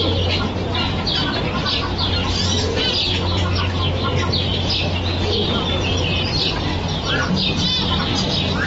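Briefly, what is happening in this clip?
Birds calling: a run of short, high chirps and peeps throughout.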